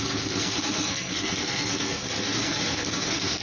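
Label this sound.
impact wrench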